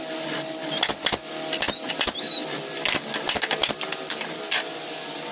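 Sharp wooden clicks and knocks, about a dozen at irregular intervals, as thin wooden strips are handled and pressed into place along a board. Short high-pitched bird chirps sound between them.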